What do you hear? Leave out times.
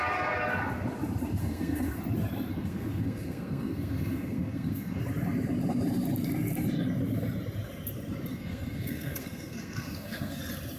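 A CSX double-stack intermodal freight train passing.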